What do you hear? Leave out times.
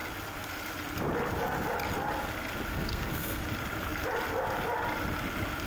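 Steady wind and road noise from riding a bicycle along an asphalt road.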